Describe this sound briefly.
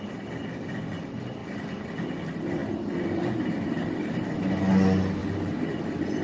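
Machine-shop noise.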